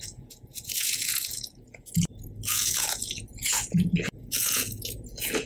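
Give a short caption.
Close-miked biting and chewing of crispy breaded fried shrimp and potato chips.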